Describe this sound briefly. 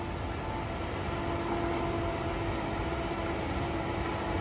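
Barko 295B knuckleboom log loader running steadily with a constant hydraulic whine while its grapple handles a log.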